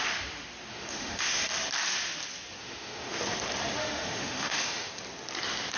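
Inline hockey play on a plastic tile rink floor: skate wheels and sticks scraping across the surface in repeated hissing sweeps, with scattered sharp knocks of stick and puck.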